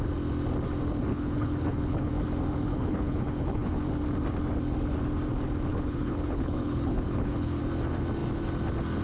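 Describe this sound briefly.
A motor vehicle's engine running steadily on the road, heard from on board.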